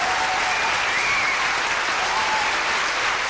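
Audience clapping steadily, a sustained round of applause.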